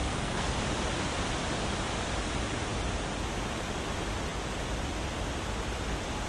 Tempelhofer Feld, Berlin, Deutschland - autumn morning wind
bright autumn morning, breeze in poplars
(SD702, AT BP4025)
Berlin, Germany